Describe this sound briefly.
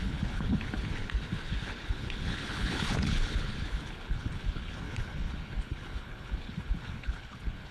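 Whitewater rushing and wind buffeting the microphone on an inflatable kayak.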